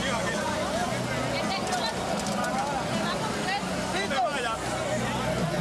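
Crowd chatter: many voices talking over one another, with a steady low hum underneath.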